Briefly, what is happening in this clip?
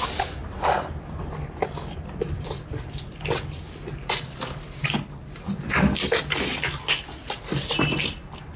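Close-up chewing and mouth sounds of a person eating, with irregular small clicks and smacks.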